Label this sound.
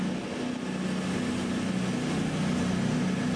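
train engine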